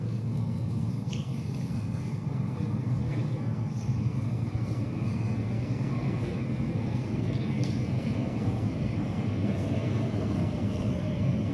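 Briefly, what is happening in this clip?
Elizabeth line Class 345 train running into an underground platform behind glass platform screen doors.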